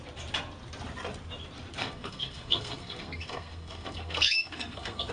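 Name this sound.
canary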